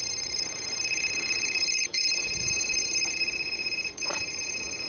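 Phone ringtone ringing: a steady, high-pitched repeating tone, breaking briefly about every two seconds.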